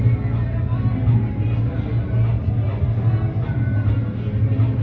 Marina Göcek, Turkey - 918a multiple parties in marina
Recording of multiple parties in the marina after midnight.
AB stereo recording (17cm) made with Sennheiser MKH 8020 on Sound Devices MixPre-6 II.